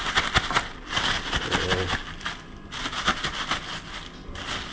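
Thin plastic bag crinkling and rustling in several short bursts as it is handled and shaken, with flour-coated food inside.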